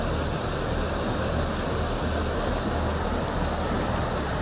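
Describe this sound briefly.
Flash-flood water rushing and churning in a muddy, swollen channel, a steady, even rushing noise.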